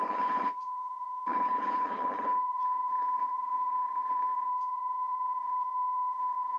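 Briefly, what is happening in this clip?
A steady, high-pitched single test tone from the white-screen ending of a VHS tape, played through a CRT television's speaker.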